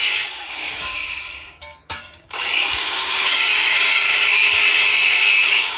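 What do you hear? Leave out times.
Cordless angle grinder cutting metal to shorten a part, a steady high-pitched grinding noise.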